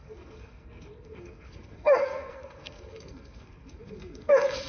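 Racing pigeons cooing softly and repeatedly, while a dog gives two loud, sharp barks, one about two seconds in and one near the end.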